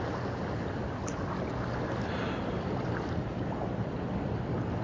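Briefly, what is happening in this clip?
Light wind and small waves lapping at a lake shoreline, a steady soft wash, with a few faint clicks.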